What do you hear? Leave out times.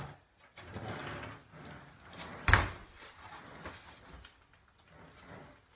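Skateboard on a concrete floor: wheels rolling, with repeated sharp clacks and thuds of the wooden deck and wheels hitting the floor as tricks are tried. The hits are scattered irregularly, several of them loud, in a small echoing room.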